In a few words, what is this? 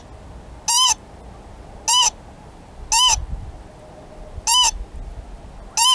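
bird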